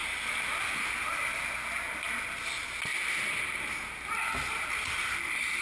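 Ice hockey skates scraping and carving on rink ice, with a few sharp stick-on-puck or stick-on-ice clacks, the loudest about halfway through, and players' voices in the background.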